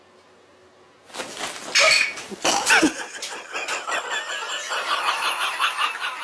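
A sudden loud, harsh outburst about a second in as a house cat is startled by a mounted bobcat and bolts, followed by several seconds of pulsing laughter.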